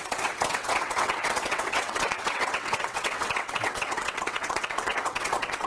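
Audience applauding: many hands clapping in a dense, steady patter.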